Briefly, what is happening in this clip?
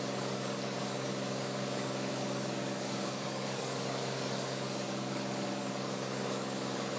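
Cirrus SR20 single-engine piston aircraft's engine and propeller droning steadily in flight, a constant hum with a rushing hiss, a few of its tones shifting slightly in pitch a couple of times.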